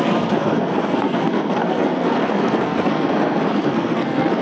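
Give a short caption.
Strong thunderstorm wind buffeting the microphone: a loud, steady rushing noise.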